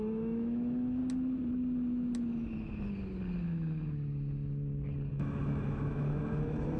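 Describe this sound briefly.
Kawasaki ZX-6R's inline-four engine at racing speed, heard from onboard with wind rushing past.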